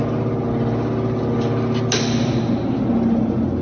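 Vibrating feeder with perforated metal screen decks running: a steady electric hum from its vibrating drive, with a single sharp knock that rings briefly about two seconds in.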